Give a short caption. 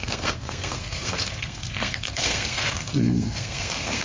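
Clear plastic grafting tape crinkling and crackling as it is pulled off the roll and wound tight around a grafted durian sapling's stem. There are scattered small crackles.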